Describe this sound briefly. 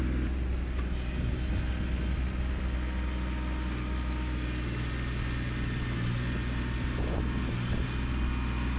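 Kubota tractor's diesel engine running steadily under working load while pushing dirt, its pitch shifting slightly now and then, with a few metallic clanks.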